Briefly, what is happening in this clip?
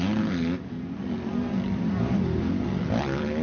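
Motocross motorcycle engines revving up and easing off over and over as the bikes accelerate out of corners and through mud, with several engines overlapping.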